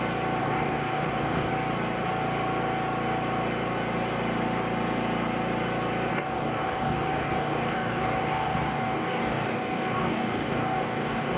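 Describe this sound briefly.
A motor running with a steady, unchanging hum.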